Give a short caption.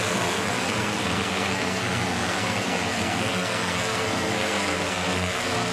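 A pack of Moto3 racing motorcycles running at high revs on the circuit, their 250 cc single-cylinder four-stroke engines blending into a steady, unbroken drone.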